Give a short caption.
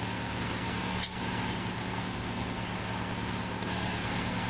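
Steady drone of running machinery with a constant low hum, and a few light clicks.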